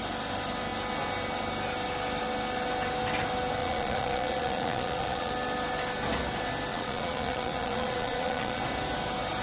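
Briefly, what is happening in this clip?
Steel wheel rim roll-forming machine running, its rollers turning and rubbing against the steel rim with a steady grating hum that holds several steady tones.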